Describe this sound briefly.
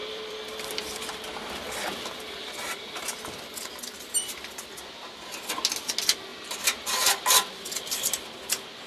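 Body filler being worked with a plastic spreader.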